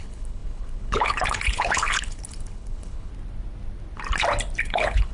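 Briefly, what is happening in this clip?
Small water splashes and drips at the surface of a koi pond, coming in irregular clusters with short pauses between them.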